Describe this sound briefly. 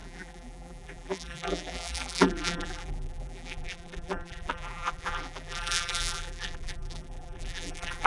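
Hands handling a fold-out cardboard CD digipak, with card panels rubbing, tapping and folding and the package sliding on a wooden tabletop.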